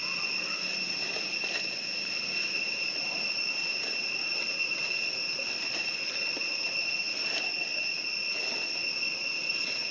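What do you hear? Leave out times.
Cicadas droning in a steady, high-pitched whine that holds the same pitch throughout.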